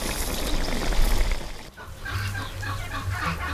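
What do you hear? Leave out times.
A flock of white domestic geese honking.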